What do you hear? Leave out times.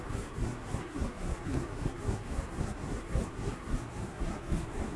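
Fingers scratching and rubbing a fluffy, furry microphone cover close up, a continuous rapid scratchy rustle made to sound like head scratching.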